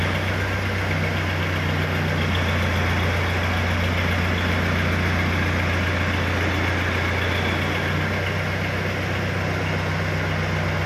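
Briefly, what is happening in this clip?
Diesel engine of an ACE FX150 pick-and-carry hydra crane running steadily with a low hum while its hydraulic boom holds a steel overhead-crane girder aloft.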